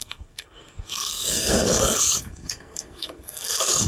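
Crunchy rustling and scraping of a cardboard box being handled, and a utility knife worked at its packing tape, with a few light clicks in between.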